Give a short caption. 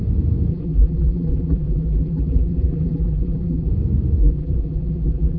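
Airbus A320neo airliner's cabin noise on descent towards landing, heard from a window seat by the wing: a steady low rumble of airflow and engines with a constant mid-pitched hum.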